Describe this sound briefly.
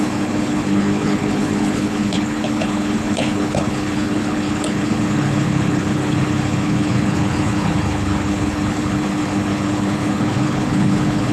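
Steady machine hum with a constant tone and a low rumble.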